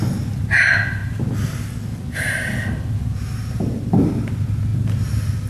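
A woman breathing hard after a high-intensity cardio set, catching her breath with about five heavy breaths spaced roughly a second and a half apart, the loudest about half a second in.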